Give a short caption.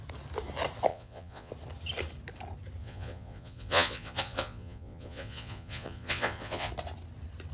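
Clear plastic deli cups, their snap-on lids and white packing wrap being handled in a cardboard box.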